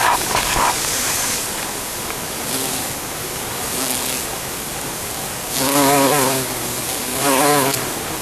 Recording of a single bumblebee outside in a bush.